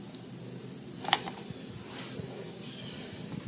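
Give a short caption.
Flat-head screwdriver working the screw out of a Briggs and Stratton Quantum engine's plastic air cleaner cover: scattered light clicks and scrapes of metal on the screw and plastic, with three sharper clicks, over a faint steady hiss.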